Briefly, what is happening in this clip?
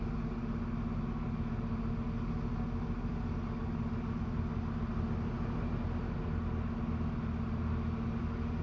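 Queensland Rail Diesel Tilt Train's diesel power car idling at a standstill: a steady, unchanging engine hum.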